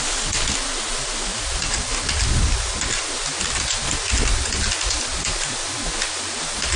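Typing on a computer keyboard: a run of quick, irregular key clicks over a steady background hiss.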